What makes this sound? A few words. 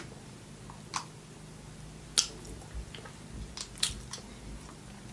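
crab shell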